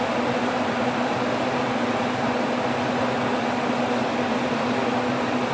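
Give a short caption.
Steady whirring noise with a constant low hum, as from a running fan.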